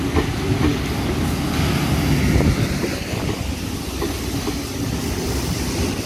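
Sydney Trains K-set double-deck electric train pulling in past the platform, a low rumble of wheels and running gear with faint clicks, mixed with wind buffeting the microphone.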